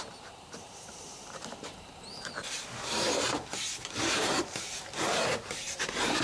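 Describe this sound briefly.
A marking gauge scraping along a wooden board, scribing lines.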